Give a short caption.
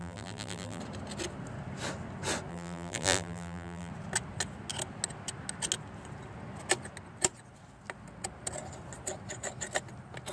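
Irregular scraping, scratching and sharp clicks of a tool cleaning old gasket residue off an engine's thermostat housing mating surface, with a steady low hum underneath.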